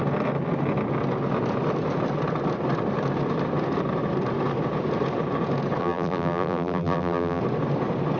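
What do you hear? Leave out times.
Miniature railway locomotive's small engine running steadily as the train travels along the track.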